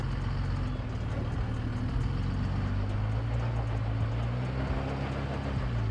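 Dodge Ram 2500 pickup's engine running at low revs while crawling over boulders, its pitch rising and falling slightly with the throttle.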